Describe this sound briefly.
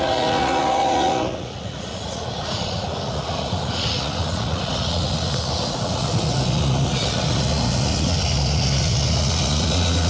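BNSF diesel freight locomotives approaching under power, their low engine rumble growing steadily louder.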